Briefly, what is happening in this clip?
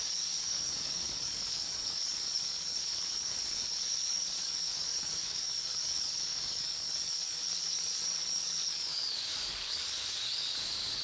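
Small quadcopter drone's motors and propellers running in flight, heard from the onboard camera.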